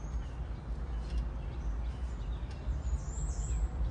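Steady low rumble of a Yuki Amy electric microcar rolling over a rough dirt road, heard from inside the cabin, with no engine note. Birds outside chirp several times in short, high calls.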